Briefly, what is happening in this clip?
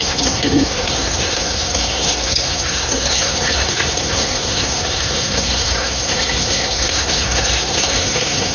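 Kitchen faucet running in a steady stream over a cleaned blue crab in the sink, the water splashing off the shell, with scattered light clicks as a knife works at the crab's body to wash out the remaining guts.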